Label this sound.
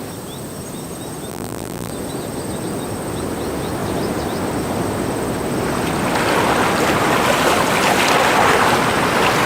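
ambience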